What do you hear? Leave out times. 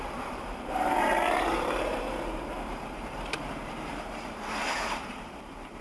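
A car driving, heard from inside the cabin: a steady low engine and road hum.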